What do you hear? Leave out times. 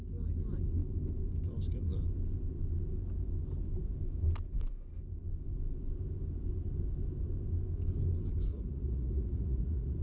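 Steady low rumble of a car's engine and tyres heard from inside the cabin while driving on the open road, dipping briefly in loudness a few times.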